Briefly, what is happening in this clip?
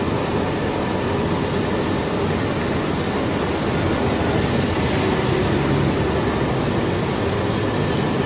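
Floodwater rushing and pouring through a culvert and over a stone wall.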